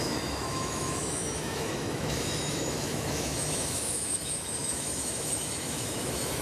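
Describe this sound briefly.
Double-stack intermodal freight cars rolling steadily over a steel truss railway bridge: a continuous rumble of wheels on rail, with thin high wheel squeals that come and go.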